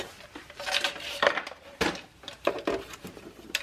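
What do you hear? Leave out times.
Plastic casing and parts of a Keurig coffee maker being handled and fitted by hand, giving irregular clicks, knocks and rattles.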